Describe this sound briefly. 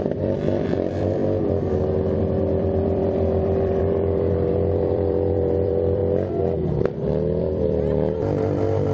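Motorcycle engine held at high revs through a long burnout, the rear tyre spinning on the pavement, its pitch steady with small wavers.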